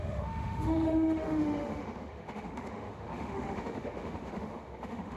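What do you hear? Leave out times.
Level-crossing warning alarm alternating steadily between a high and a low tone.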